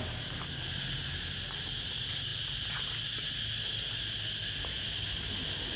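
Insects droning steadily, a constant high-pitched buzz with no breaks.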